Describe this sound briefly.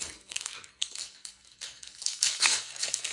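Plastic wrapping being peeled and torn off a new cricket bat. It starts as sparse crinkles and small tearing clicks.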